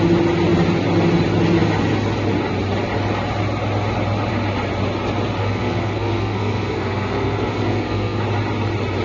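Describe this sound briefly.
Bar-soap making machinery running steadily: a motor hum and mechanical noise.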